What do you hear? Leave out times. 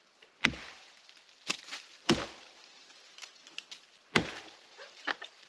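Axe chopping into a fallen birch trunk.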